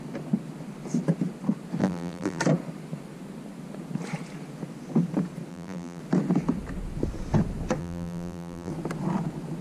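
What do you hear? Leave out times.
Irregular knocks, taps and clunks of fishing gear being handled in a kayak.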